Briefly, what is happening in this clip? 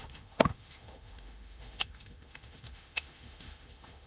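Hand-picking grapes: irregular sharp snips and clicks of secateurs cutting bunches from the vine.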